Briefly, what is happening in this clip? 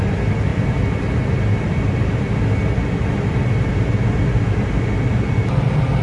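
John Deere CP690 cotton picker running steadily while picking cotton: a constant heavy engine rumble with no change in speed.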